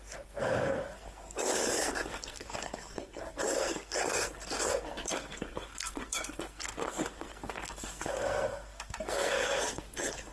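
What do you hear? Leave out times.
Noodles being slurped from a bowl of soup and chewed.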